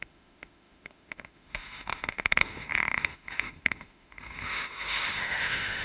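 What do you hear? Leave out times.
Close, irregular rustling and handling noise against the microphone.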